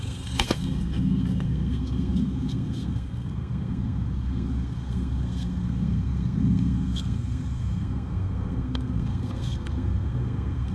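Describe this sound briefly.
Residential air-conditioner condensing unit running close by: a steady low hum and rumble from its compressor and condenser fan, with a few faint clicks.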